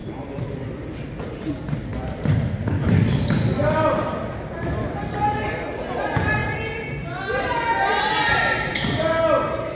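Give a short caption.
Basketball dribbled on a hardwood gym floor, with short sneaker squeaks as players run and cut.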